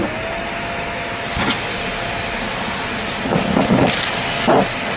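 Shark vacuum cleaner switched on, its motor running with a steady whine as the hose nozzle sucks debris off concrete. There are several sharp rattles, the loudest near the end, as bits of dirt are pulled into the hose.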